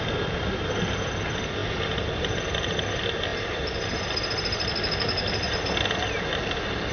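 Engines of open Maruti Gypsy safari jeeps running as they drive slowly along a muddy forest track, a steady low engine noise. Insects buzz high and thin throughout, and a short high trill sounds about halfway through.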